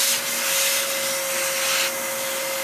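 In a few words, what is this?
vacuum cleaner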